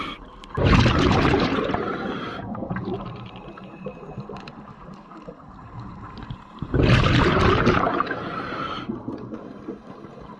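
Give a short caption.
A scuba diver breathing through a regulator underwater.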